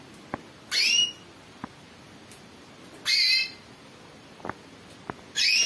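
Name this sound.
canary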